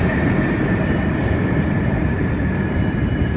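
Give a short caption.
New York City subway train running, a steady rumble with a thin high whine that slowly falls in pitch.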